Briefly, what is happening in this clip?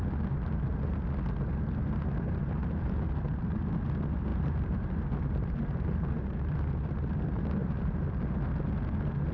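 Steady in-flight noise of a light aircraft: a loud, constant engine-and-propeller drone mixed with rushing air, heard from under the wing.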